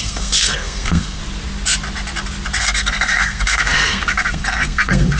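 Black felt-tip marker scratching across paper, drawing a line and writing out a word: a couple of short strokes, then a quicker run of small strokes from about halfway in.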